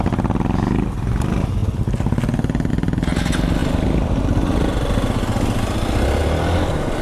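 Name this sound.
motorcycle engine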